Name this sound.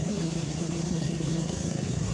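vehicle engine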